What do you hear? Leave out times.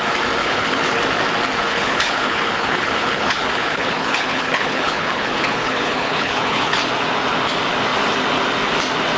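Old belt-driven mill running: long flat drive belts and the shaft turning steadily, with faint ticks over a constant mechanical noise.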